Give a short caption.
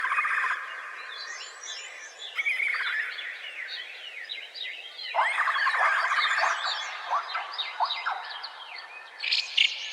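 Several birds chirping and singing over one another in bursts of quick rising and falling notes, with a thin steady high tone running underneath.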